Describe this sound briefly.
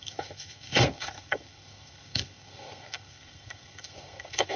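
Scattered small clicks and taps of a steel awl and silver chain links against a wooden block as the links are stretched on the awl's point.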